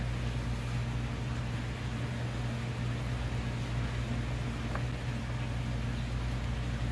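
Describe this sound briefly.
A steady low mechanical hum that runs on without change.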